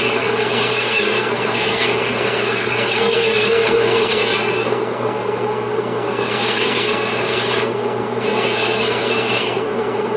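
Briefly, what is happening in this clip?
Sunnen honing machine honing a Yamaha 250 two-stroke motorcycle cylinder: the abrasive stones rasp against the bore as the cylinder is worked back and forth on the spinning mandrel, over the machine's steady motor hum.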